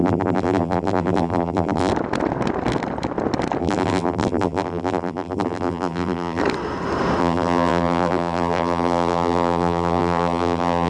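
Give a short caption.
Bicycle riding along a city street: dense, irregular rattling and knocks from the bike and its mounted camera jolting over rough pavement, over a bed of road and traffic noise.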